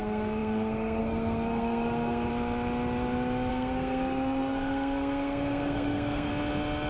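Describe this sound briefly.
Yamaha R6 inline-four engine pulling hard under acceleration.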